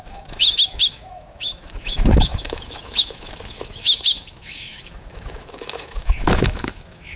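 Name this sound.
dove wings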